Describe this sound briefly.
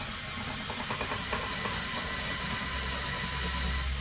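Cordless driver running steadily under load, sinking a 2-inch deck screw up through the refrigerator's mounting tab into a wooden 2x4 brace.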